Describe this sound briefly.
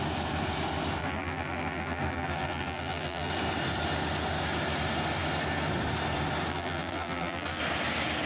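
Kubota DC-35 combine harvester running steadily under load as it harvests rice: its diesel engine and threshing machinery make a loud, even drone.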